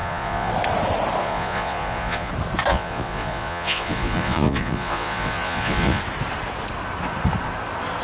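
Trunk lid of a Dodge Avenger sedan slammed shut: one sharp, loud thud about four seconds in, with a few faint clicks before it.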